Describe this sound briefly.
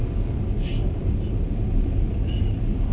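Passenger train running at speed, heard from inside the carriage: a steady low rumble of wheels on the rails.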